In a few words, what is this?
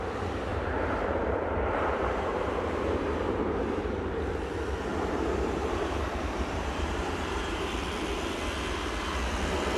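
jet airliner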